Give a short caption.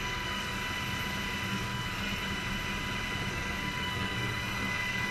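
Military helicopter heard from inside the cockpit: a steady engine and rotor drone with a constant high-pitched whine running through it.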